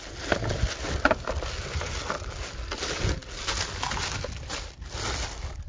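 Tissue paper crinkling and rustling as hands unwrap and rummage through it, with irregular sharper crackles.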